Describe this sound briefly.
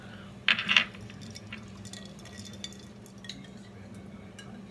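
Table sounds during a meal: light clinks and taps of cutlery, plate and glass.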